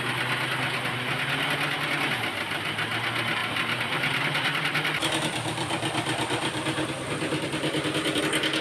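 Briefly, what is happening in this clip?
Engine-driven rice thresher running steadily as rice stalks are fed into it. The engine's pitch sags and recovers several times under the load.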